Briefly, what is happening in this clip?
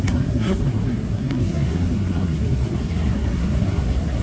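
Boeing 737-700 cabin while taxiing: a steady low rumble of the CFM56-7B engines at taxi power and the airframe rolling over the taxiway, heard through the cabin wall.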